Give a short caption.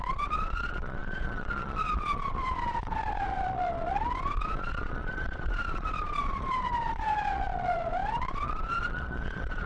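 Fire engine siren wailing.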